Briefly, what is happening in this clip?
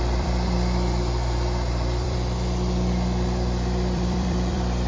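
Elgin Pelican street sweeper's John Deere 4039 four-cylinder diesel engine running steadily while the hopper is raised to dump its load.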